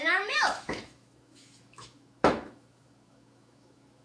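A child's voice in the first second, then one sharp knock about two and a half seconds in: a dish or utensil set down on the kitchen counter.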